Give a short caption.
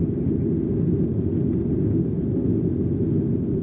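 Boeing jet airliner in flight, its engines and the airflow heard from inside the passenger cabin as a steady, deep rumble.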